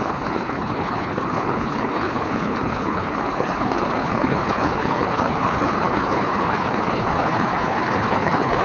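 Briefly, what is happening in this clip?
Floodwater torrent rushing and churning down a street-side channel in a heavy rainstorm, a steady rushing noise of turbulent water.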